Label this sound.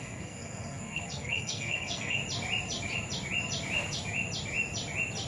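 bird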